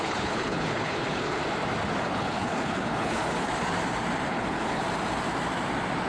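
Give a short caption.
Emirates Airbus A380-800 passing low overhead on landing approach.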